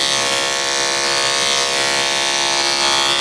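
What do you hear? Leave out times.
Electric dog-grooming clippers fitted with a skip tooth blade, buzzing steadily as they are pushed through a dog's heavily matted coat.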